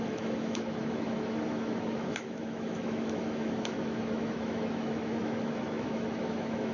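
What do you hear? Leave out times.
Power tool running steadily with a humming tone, broken by a few sharp clicks.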